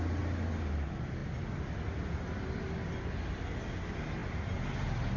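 Street traffic noise: a motor vehicle's engine running close by with a low steady hum that stops about a second in, leaving a general rumble of road traffic that swells again near the end.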